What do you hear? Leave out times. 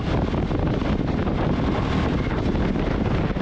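A 390 cc go-kart engine running hard onboard.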